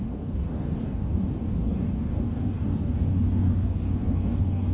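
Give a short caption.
Steady low rumble of a pickup truck cruising at road speed, heard from inside the cab.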